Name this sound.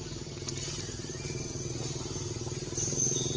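engine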